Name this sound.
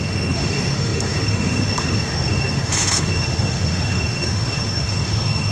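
background noise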